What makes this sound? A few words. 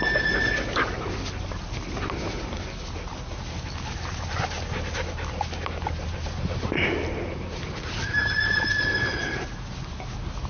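dog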